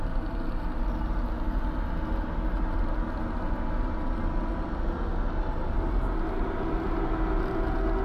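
Steady, dense low rumbling drone with no breaks. In its second half a few faint held tones rise out of it.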